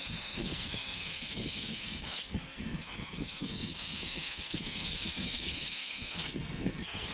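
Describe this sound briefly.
Steam cleaner wand hissing steadily as it jets steam onto a fabric car seat cover, with a low rumble underneath.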